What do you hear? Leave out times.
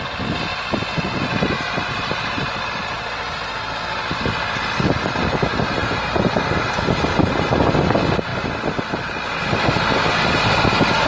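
Massey Ferguson 385 tractor's four-cylinder diesel engine running steadily under load while it pulls a disc harrow through the soil.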